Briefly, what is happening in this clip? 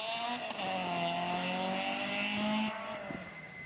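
Rally car engine revving hard and passing at speed.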